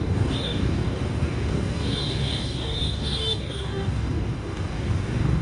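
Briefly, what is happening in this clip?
Riding on a motorbike taxi through city traffic: a steady low rumble of the motorbike, road and passing air, with several short, high horn toots from scooters around it.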